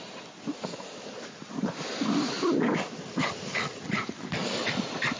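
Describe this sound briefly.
Dog digging at a burrow with its head in the hole, breathing hard and sniffing.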